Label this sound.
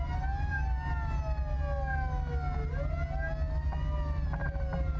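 siren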